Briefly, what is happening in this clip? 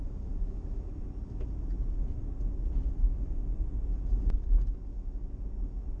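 Vehicle driving along a wet road, heard from inside the cabin: a steady low rumble of engine and road noise, with a few brief knocks and rattles from bumps.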